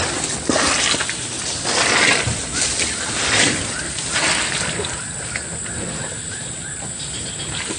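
Footsteps in wet flood mud, a run of irregular steps that thins out about halfway through and turns quieter.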